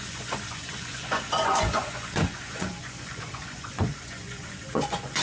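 People slurping and chewing instant noodles: a few short slurps and mouth noises, the loudest a sharp click a little over two seconds in.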